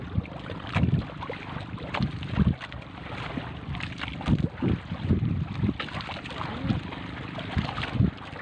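Wet triple-layer gill net being hauled by hand over a boat's gunwale, with repeated knocks and splashes of sea water as it comes aboard. Under it runs the steady hum of the boat's engine, with wind on the microphone.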